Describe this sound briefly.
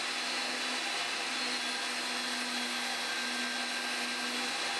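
Ridgid 300 power drive running steadily, turning 2-inch steel pipe while the pipe cutter's wheel is fed in by hand: a constant motor hum with one steady tone.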